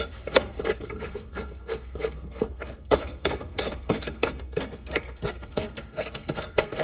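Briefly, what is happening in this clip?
Black plastic thumb-screw knob being turned off its threaded stud to free the side cover of a Voskhod-3M motorcycle: a quick, irregular run of small clicks and rasping scrapes.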